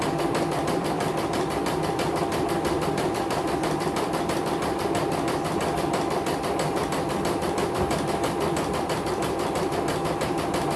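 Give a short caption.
CNY portable computerised embroidery machine stitching a design at a rapid, even pace, the needle bar and hoop drive going steadily. It is a test run after servicing, and the machine stitches without trouble.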